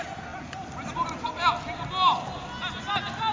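Children's voices shouting and calling out in short rising-and-falling cries over a background of voices. A few short sharp knocks come in between.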